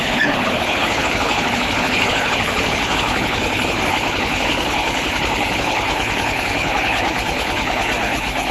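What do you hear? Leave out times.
Eicher 242 tractor engine running steadily under load, pulling a trolley of earth with its rear wheels bogged in mud.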